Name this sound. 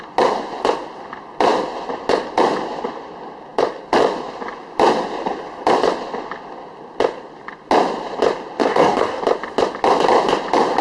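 firework cake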